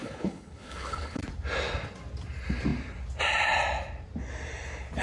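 A man breathing hard with the mouth open as he crawls through an attic, with two heavy breaths about three seconds in and near the end. Small knocks and rustling from his movement run underneath.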